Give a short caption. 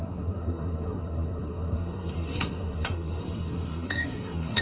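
Low, steady rumbling drone with faint held tones underneath, typical of a suspense score cue.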